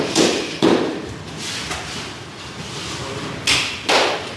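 Sharp slaps from sumo wrestlers, three in quick succession at the start, a lull, then two more near the end, each ringing briefly in the room.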